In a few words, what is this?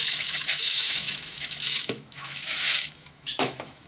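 blender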